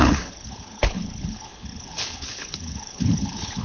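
A Cape buffalo bull's long distress bellow cuts off just after the start. Low, short grunts follow during the struggle with the lions, with a sharp knock about a second in.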